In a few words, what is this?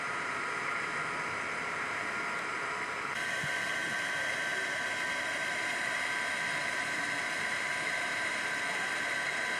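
ambient drone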